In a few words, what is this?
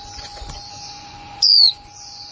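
white-eye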